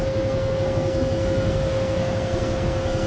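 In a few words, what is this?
motorcycle engine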